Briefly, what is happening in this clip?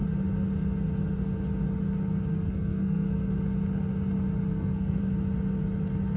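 Steady cabin drone inside an Airbus A319 taxiing, its jet engines at idle: a low hum with a steady tone riding above it.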